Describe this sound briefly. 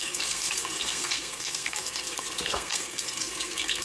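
A click.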